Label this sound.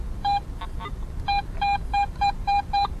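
metal detector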